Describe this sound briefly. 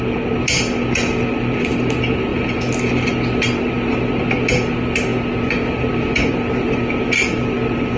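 Small, irregular metallic clicks and clinks of a hex key turning screws tight into a laundry hamper's metal frame.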